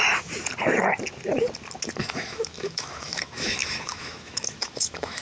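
A brief loud, breathy vocal noise, then scattered soft clicks and rustles as a plush shark toy is pushed against a Mickey Mouse plush in a pretend bite, with small chomping mouth sounds.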